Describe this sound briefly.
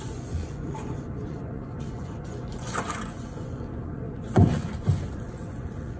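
Steady low hum of city background noise, with scattered light clicks and knocks.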